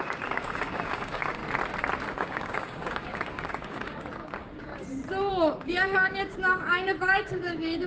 at the city church, Marktpl., Hamm, Germany - Fridays For Future 20 September 2019
local sounds of global demonstrations, “Alle fuers Klima”; noon bells of the city church when the demonstration of a record 2000 striking pupils, friends and parents reaches the market for the speeches …
see also
local paper 20.09.19
Nordrhein-Westfalen, Deutschland